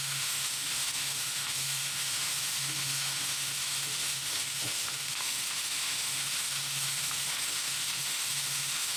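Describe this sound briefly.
Fried rice sizzling in a wok while a wooden spatula stirs and scrapes it.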